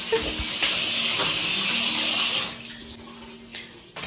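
Tap water running, shut off about two-thirds of the way through; a low steady hum carries on underneath.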